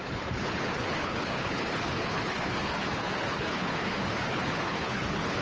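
Steady rushing of water spilling down from the dam's outflow and a small waterfall, an even noise with no pauses.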